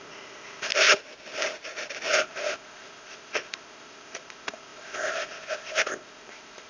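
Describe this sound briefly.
Irregular short rustling, breathy noises close to the microphone, over a steady hiss.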